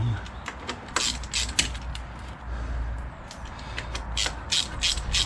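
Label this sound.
ratchet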